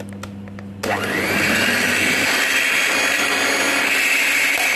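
A few light clicks, then about a second in an electric hand mixer starts and runs steadily, its twin steel beaters whipping thick cream in a glass bowl. The cream is whipped well but not yet at stiff peaks.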